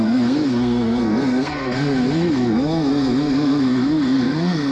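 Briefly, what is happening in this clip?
2023 KTM EXC 300 two-stroke enduro engine under way, revving up and down again and again as the throttle is worked over rough ground.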